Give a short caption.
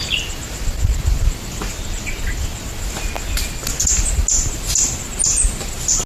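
Outdoor rural ambience with small birds chirping and a faint steady high whine.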